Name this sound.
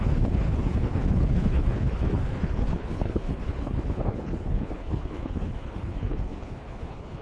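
wind and water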